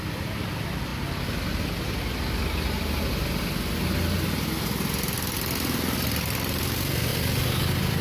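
Diesel engines of microbuses running close by, a steady low rumble that swells to its loudest near the end and then cuts off suddenly.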